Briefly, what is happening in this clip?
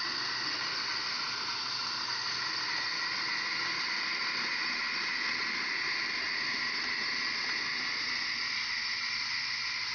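Bemo HOm-scale Rhaetian Railway model electric locomotive with an ESU LokSound decoder running: a steady hissing, whirring locomotive running sound from its small onboard speaker as the train moves.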